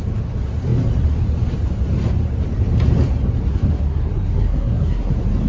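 Steady low rumble of a Mercedes-Benz O500 RS 1836 diesel coach, heard from inside its passenger cabin.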